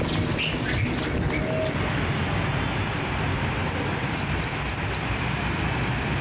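Steady low outdoor background noise, with a small bird giving a few chirps near the start and a quick run of about eight short, high chirps about three and a half seconds in.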